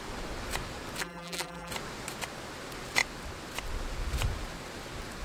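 Kitchen knife slicing an onion on a log chopping block: about a dozen crisp cuts at an uneven pace, the blade clicking through the onion onto the wood.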